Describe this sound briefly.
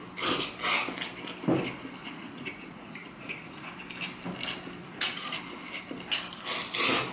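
A person chewing and lip-smacking while eating fried instant noodles, heard as irregular clusters of short clicks.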